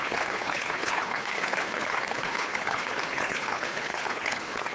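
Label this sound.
applause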